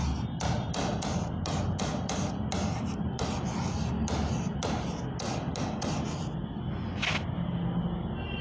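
Pen tapping and scraping on the glass of an interactive smart board as words are handwritten: a quick irregular run of sharp taps, then one louder click near the end, over a low steady hum.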